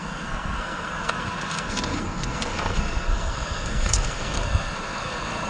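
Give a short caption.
Light clinks and scrapes of a metal scoop and a stainless steel coffee canister being handled, over a steady background hiss.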